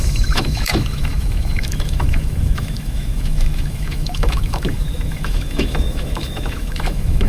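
Water lapping against a fishing kayak's hull, over a steady low rumble, with scattered light taps and clicks.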